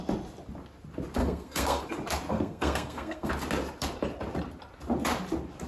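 Scuffle between two men wrestling and shoving: irregular thuds and slaps of bodies and hands, shuffling feet, and short grunts.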